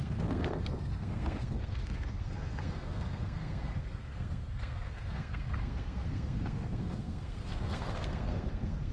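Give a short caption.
Mountain bike riding fast down a loose dirt and gravel trail: wind buffeting the microphone over the rumble of the tyres, with scattered clicks and rattles from the bike over rough ground.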